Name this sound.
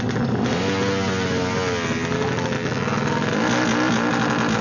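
motorcycle engine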